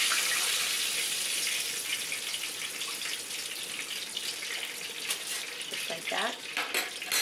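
Hot oil sizzling in a stainless steel frying pan around a breaded tilapia fillet that is lifted out of the oil. The sizzle eases off over the seconds, and a few sharp clinks of the metal spatula come near the end.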